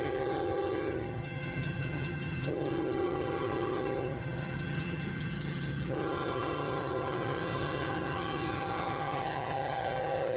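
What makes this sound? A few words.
train horn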